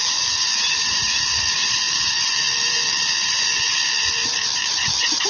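Steady high-pitched buzzing drone of insects in the vegetation, even and unbroken throughout.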